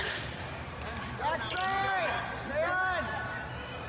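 A soccer ball kicked once, a sharp thud that rings on in the echoing indoor hall, then two long shouted calls from players, about a second and a half and three seconds in.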